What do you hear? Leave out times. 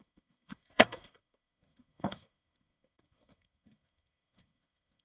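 Irregular short knocks and clicks as an antique D R Barton wooden plow plane is taken apart by hand: its wooden fence, arms and metal parts knock together and against the bench, with fainter ticks between.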